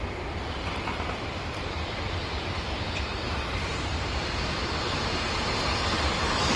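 JR Freight EH200 electric locomotive hauling a container freight train on its approach, a steady rumble of the locomotive and wagons that grows louder as it nears and swells more sharply near the end.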